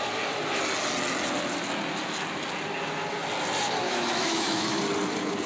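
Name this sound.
race car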